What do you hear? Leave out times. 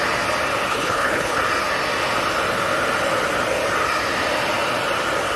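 Handheld hair dryer blowing steadily on the hair.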